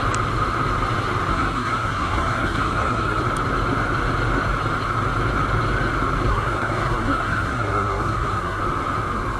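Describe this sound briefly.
Motorcycle riding along a lane, its engine running steadily with wind and road noise.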